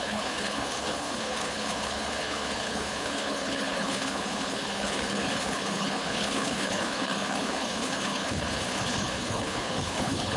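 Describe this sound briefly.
DJI Agras T30 agricultural spraying drone in flight, its six rotors making a steady whirring drone.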